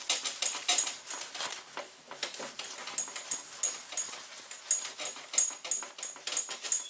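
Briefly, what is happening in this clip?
A towel wet with wax and grease remover scrubbed hard over sticker adhesive on a car door panel.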